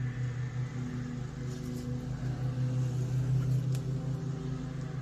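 A steady low machine hum, with a couple of faint clicks of small metal regulator parts being handled, about one and a half and three and a half seconds in.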